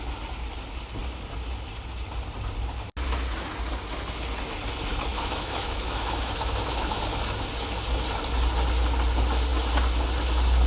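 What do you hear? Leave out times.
Light rain falling.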